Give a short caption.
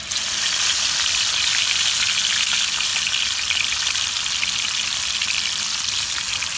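Masala-coated trigger fish going into hot oil in a frying pan.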